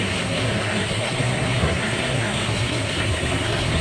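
Steady, even background rumble with no distinct events, of the engine-like kind.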